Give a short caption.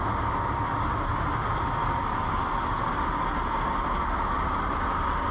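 Steady machinery noise: a constant low rumble with a faint steady whine, unchanging throughout.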